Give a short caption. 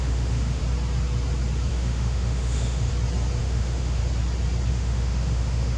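Steady low rumble with an even hiss and a faint constant hum, the same throughout, of the kind made by distant road traffic or a running engine.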